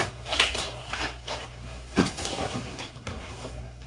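Cardboard product box being lifted out of a larger shipping box and handled: irregular rustling and scraping of cardboard with a couple of sharper knocks, about half a second and two seconds in.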